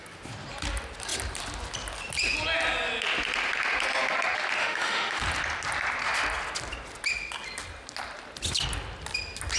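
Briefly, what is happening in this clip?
Table tennis ball clicking sharply off bats and table in quick rallies.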